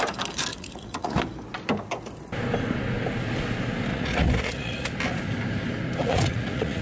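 A key jangling and clicking in a car door lock as the door is unlocked, then a steady background hum with two thumps, about four and a half seconds in and again two seconds later.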